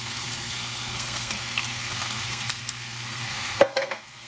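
Seasoned chickpeas sizzling in a hot pan as canned ackee is tipped in and stirred, with scattered small ticks of spattering. Near the end a single sharp knock with a brief ring, after which the sizzle drops quieter.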